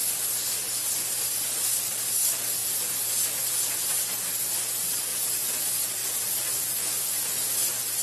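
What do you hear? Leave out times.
Pencil painting machine running: a steady hiss over a constant low hum.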